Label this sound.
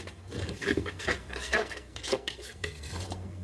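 wok and ladle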